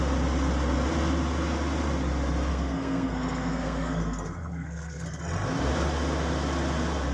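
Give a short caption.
Komatsu PC138US excavator's diesel engine, heard from inside the cab, revving up from idle and holding high revs.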